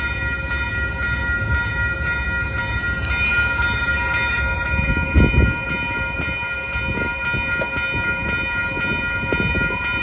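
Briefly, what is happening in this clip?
Railroad grade crossing bells, including a Safetran mechanical bell, ringing steadily as the crossing is activated.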